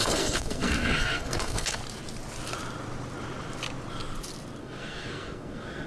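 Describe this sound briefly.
Rummaging through debris in a steel dumpster.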